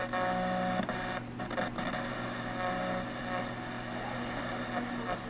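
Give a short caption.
FM tuner of a vintage Philips 3-in-1 stereo being tuned across the band, giving a steady hiss of static between stations.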